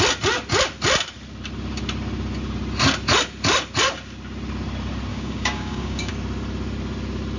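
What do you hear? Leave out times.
Pneumatic wrench run in four sets of short rapid bursts, working the transmission bell housing bolts loose, over a steady shop hum.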